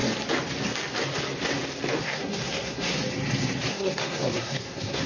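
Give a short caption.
Kitchen tap running into a sink during dishwashing, a steady rush of water with a few light knocks.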